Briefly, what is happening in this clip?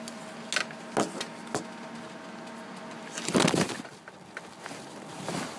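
Knocks and rubbing on an iPhone's own microphone as it slips and drops.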